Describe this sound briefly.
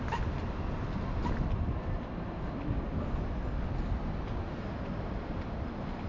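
City street traffic noise.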